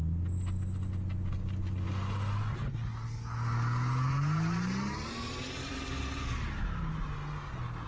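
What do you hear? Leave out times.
Ford AU Falcon ute doing a burnout.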